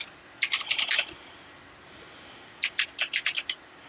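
Typing on a computer keyboard: two quick runs of keystrokes, the second starting just under three seconds in.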